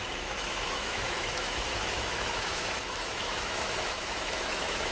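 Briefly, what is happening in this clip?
Beef stew gravy with yoghurt and a layer of oil simmering and sizzling steadily in a karahi over a low gas flame, at the finished stage of cooking.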